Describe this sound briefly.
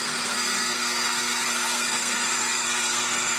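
Wood-cutting bandsaw running with a steady hum and whine while its blade cuts a long curve through a wooden board.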